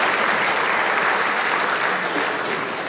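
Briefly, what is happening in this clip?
Large audience applauding.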